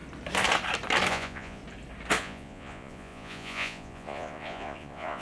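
Kitchen handling sounds: a grated-parmesan packet rustling as it is handled, a single sharp knock about two seconds in, then a spatula working in the frying pan.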